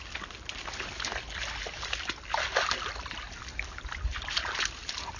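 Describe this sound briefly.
A dog wading through shallow pond water, with irregular small splashes and trickling as its legs move through the water.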